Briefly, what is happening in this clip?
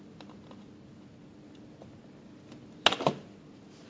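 Small clicks and taps of pliers and hard plastic as the red water inlet filter is pulled from the dishwasher's inlet hose fitting.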